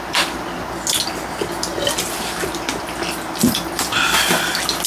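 Eating sounds: soft wet chewing and mouth noises, with a few light clicks of a spoon and chopsticks against plastic takeaway containers. The sharpest click comes about a third of a second in.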